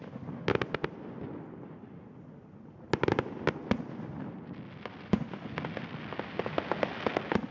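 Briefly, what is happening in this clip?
Fireworks display: aerial shells bursting in quick clusters of sharp bangs, each cluster trailing off in an echo.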